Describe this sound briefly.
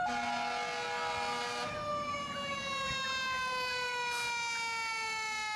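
A fire engine's Federal Signal Q2B mechanical siren winds up quickly.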